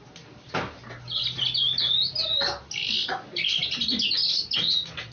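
Caged lark singing a fast, warbling run of high chirping notes from about a second in, with a few sharp clicks among them.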